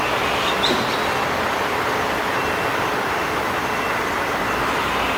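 Steady hum of distant city traffic, with a short, sharp, high bird call about half a second in and another near the end.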